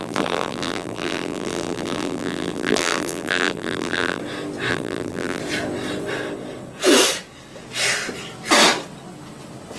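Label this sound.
human voice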